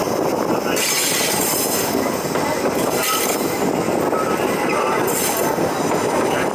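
A train rolling along the rails: a steady rumble of wheels on track, with a hissing rush that swells briefly a few times and faint brief wheel squeal.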